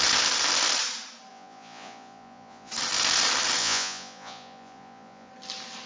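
Welder tack-welding the head tube onto a mini bike frame: two arc bursts of about a second each, with a faint short third one near the end. A steady low hum sits underneath.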